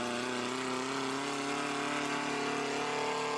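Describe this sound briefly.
Off-road 4x4's engine held at high revs as it climbs through deep mud.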